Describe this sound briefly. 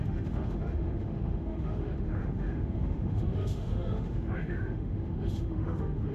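Cab noise of a semi-truck driving at highway speed: a steady diesel engine drone with road and wind noise.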